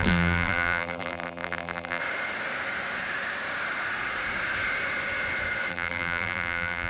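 A Boeing 747-200's Pratt & Whitney JT9D turbofan engines running as the jet rolls along the runway. The noise is steady, with a high engine whine on top.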